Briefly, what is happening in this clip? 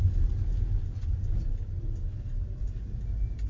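Steady low rumble of a camper van's engine and tyres, heard from inside the cab while driving slowly.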